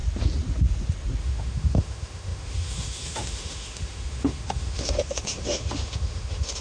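Low, uneven rumbling thumps of wind buffeting the microphone, with a brief hiss and a run of faint quick clicks in the middle.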